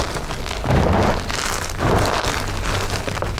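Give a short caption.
Hands squeezing and crushing hard blocks of Xtraining gym chalk into chunks and powder: crunching and crackling in several bursts.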